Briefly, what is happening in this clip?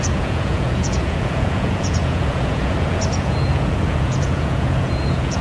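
Yamaha YFR fishing boat's engine running steadily at cruising speed, a low, even drone heard from a distance.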